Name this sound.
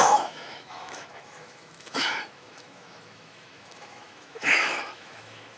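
breathing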